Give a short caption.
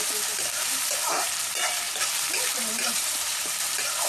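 A spoon stirring and scraping vegetables in a metal wok, over a steady sizzle of frying oil, with frequent sharp clicks.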